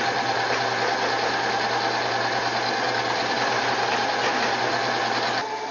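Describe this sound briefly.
Homemade milling machine's motor and gearhead running steadily with a held whine.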